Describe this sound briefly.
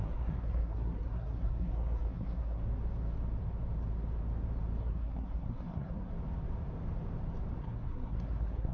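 MAN truck's diesel engine and tyres running at speed: a steady low engine drone over road noise.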